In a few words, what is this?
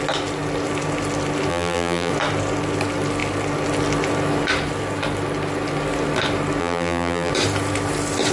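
spoon stirring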